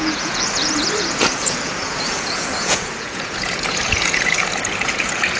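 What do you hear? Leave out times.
Shallow forest stream trickling over stones and pebbles, a steady water sound with a few sharp clicks.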